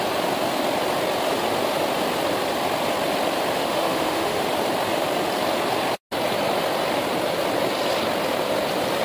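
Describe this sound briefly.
Mountain river flowing, a steady, even rush of water.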